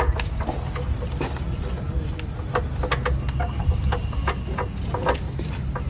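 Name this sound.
wrench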